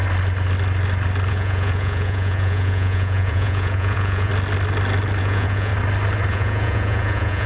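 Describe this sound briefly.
Motorcycle engine running under way, heard from the rider's own bike with wind rushing on the microphone.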